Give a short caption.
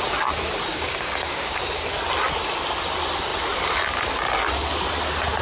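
Shallow mountain stream water running and trickling over rocks in a steady wash.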